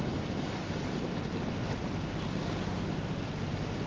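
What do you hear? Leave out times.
A boat's engine running steadily under a constant rush of water and wind noise on the microphone.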